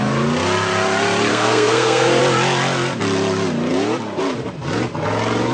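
Tube-chassis rock buggy's engine revving hard under full throttle. It climbs sharply at the start and holds high, then drops and swoops back up about three to four seconds in before holding high again.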